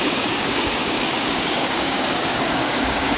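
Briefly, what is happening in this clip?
Small mountain creek running steadily over rocks and fallen logs, a continuous rushing and trickling of water, with occasional low thumps underneath.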